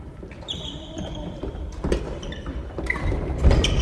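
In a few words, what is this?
badminton play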